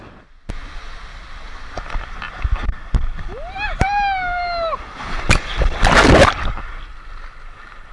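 Inflatable tube running down a waterslide chute in rushing water, with scattered knocks. A rider's long yell comes about four seconds in, and the loudest sound, a big splash, comes about six seconds in as the tube drops into the water channel at the bottom.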